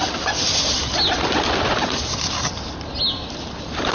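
Pigeons around a feeding spot, with two short, high, falling chirps from a small bird about two seconds apart and a louder rustling burst near the end.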